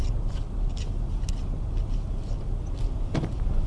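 Car's own engine and road noise heard from inside the cabin: a steady low rumble, with a few scattered clicks and rattles and a sharper click about three and a half seconds in.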